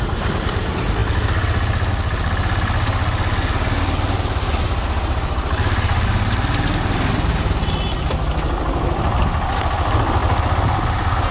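Royal Enfield Himalayan's single-cylinder engine running steadily at low road speed, heard from the rider's seat.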